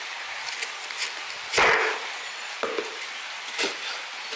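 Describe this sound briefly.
Kitchen knife slicing an onion on a wooden cutting board.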